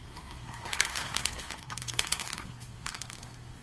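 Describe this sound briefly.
Glued-on rhinestone layer being peeled off skin and crumpled in the hands: irregular crisp crinkling and clicking of the stones and their backing.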